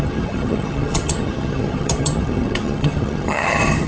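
Computer mouse clicking: two quick double-clicks and then two single clicks. A short hissing rustle, the loudest sound, comes about three and a half seconds in.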